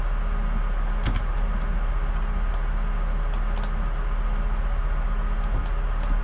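A few scattered computer mouse and keyboard clicks, about six spread across several seconds, over a steady low hum.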